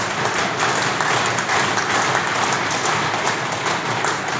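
Applause from a roomful of legislators, many hands clapping at a steady level.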